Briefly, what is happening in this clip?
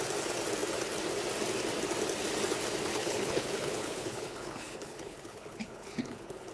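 Model train running on its track.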